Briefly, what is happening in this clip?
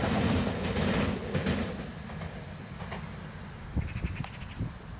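Stadler Flirt electric multiple-unit trains passing close by: a rumble that builds as one approaches.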